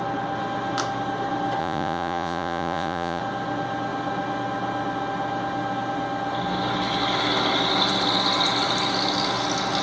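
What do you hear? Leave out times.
Milling machine spindle running with a steady machine hum.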